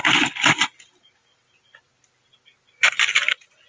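Brief clicking and clattering of plastic food containers and utensils being handled while food is served: a cluster of clicks in the first second and another short cluster about three seconds in.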